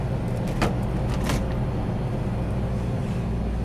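Steady low electric hum of a shop's glass-door drink cooler running, with a few sharp clicks and knocks about a second in and again half a second later.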